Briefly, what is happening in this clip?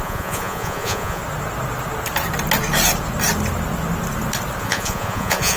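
Metal spoon and fork clinking and scraping against a plate while eating rice.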